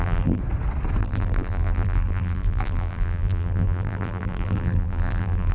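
Wind buffeting the microphone over the rolling noise of mountain bike tyres on a dry dirt and loose-stone trail during a fast descent. Many sharp clicks and ticks are scattered throughout.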